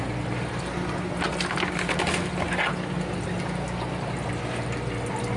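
Aquarium room background: a steady electrical hum with faint moving water from the tanks' filtration. A short run of light clicks and rustles comes between about one and two and a half seconds in.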